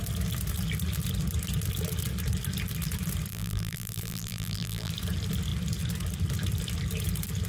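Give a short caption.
Wood fire of oak logs in a rusty drum fire pit crackling and popping, with many sharp ticks over a steady low rumble.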